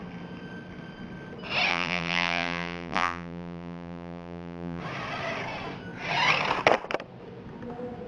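A tiny battery-powered 1/32 scale RC monster truck runs its electric motor and gearbox in three short whirring bursts as it is driven across a hard floor. A couple of sharp clicks come at the ends of the later runs. A steady low hum sits underneath.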